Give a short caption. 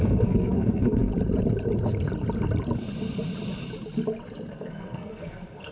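Scuba diver's regulator breathing heard underwater through a camera housing: exhaled bubbles rumbling and gurgling in long stretches.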